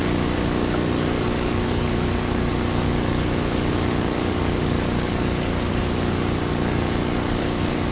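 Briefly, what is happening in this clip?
Steady low electrical hum with an even hiss behind it, unchanging throughout: the background noise of an old video recording.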